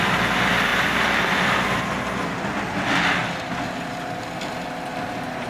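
Large mining wheel loader's diesel engine running as its bucket dumps a load of rock into a steel hopper, the material pouring in with a steady rush of noise that swells about two and a half seconds in.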